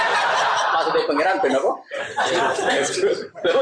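Laughter and chuckling mixed with a man's speaking voice, densest in the first two seconds.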